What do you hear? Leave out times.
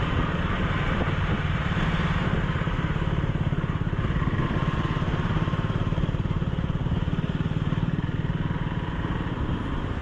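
Motorcycle engine running steadily at low road speed, heard from on board the bike, with tyre and road noise from a rough gravel surface.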